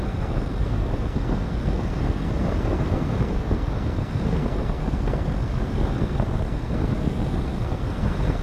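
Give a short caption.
Paramotor in flight: a steady drone from its engine and propeller, mixed with wind rushing over the microphone.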